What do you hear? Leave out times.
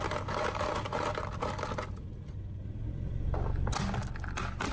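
Things being crushed under a car tyre.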